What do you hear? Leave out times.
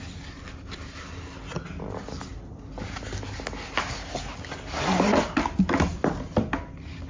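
Cardboard product boxes handled with rubber-gloved hands: scattered rustling, sliding and scraping.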